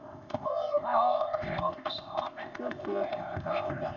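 Several people shouting and yelling at once in excited bursts, loudest about a second in. Several sharp smacks are mixed in.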